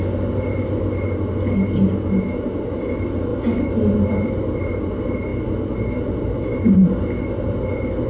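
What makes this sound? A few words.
room hum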